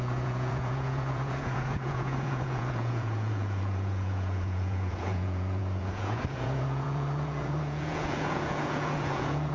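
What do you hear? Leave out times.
A car's engine running at steady revs on the move, over road and wind noise.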